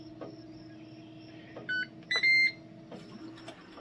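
Ninja Woodfire grill's control panel beeping as its buttons are pressed to skip the preheat: a short lower beep about two seconds in, then a longer, higher beep just after, over a faint steady hum.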